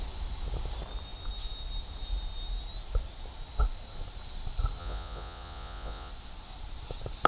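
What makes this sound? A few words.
wind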